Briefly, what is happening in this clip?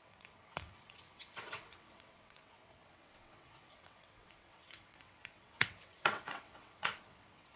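Scattered sharp plastic clicks and snaps of K'nex rods being pushed into and worked in grey connectors, with pieces tapping on a wooden tabletop.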